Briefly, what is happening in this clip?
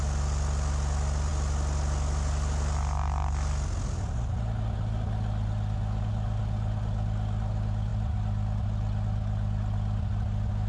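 A Cessna's single piston engine and propeller run at low taxi power.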